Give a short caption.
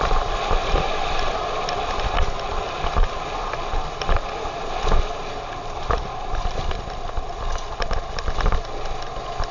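Motorcycle riding on a rough, cracked concrete road: the engine running steadily under a gurgling rush of wind over the microphone, with occasional sharp knocks as the bike jolts over bumps.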